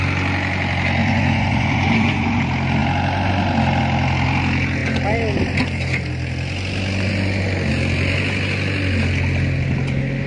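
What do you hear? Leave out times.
Small tracked excavator's diesel engine running steadily, its pitch and load shifting as it digs the flooded paddy, with scattered knocks over it.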